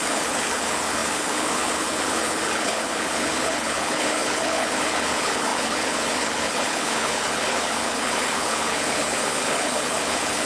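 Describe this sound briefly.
Engine of a Wood-Mizer portable band sawmill running steadily.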